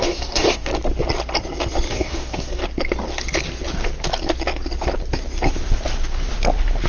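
A crunchy bite into a crispy chicken sandwich on a sesame bun, with the loudest crunch right at the start. Irregular crunchy chewing follows.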